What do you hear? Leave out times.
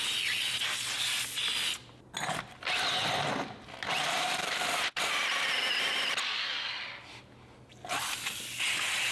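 DeWalt D25313K SDS-plus hammer drill in rotation-only mode spinning a diamond core bit into a concrete wall, a wet grinding sound.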